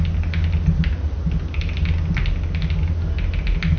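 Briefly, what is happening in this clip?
Computer keyboard typing: irregular runs of keystrokes with short pauses between them.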